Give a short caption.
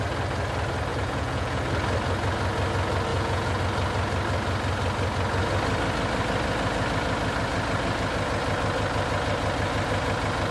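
Scania 142 E truck's 14-litre V8 diesel being started.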